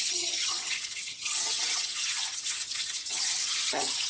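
Peeled hard-boiled eggs sizzling in hot mustard oil in a kadai as they are put in: a loud, steady hiss that starts suddenly, with a couple of louder pops near the end.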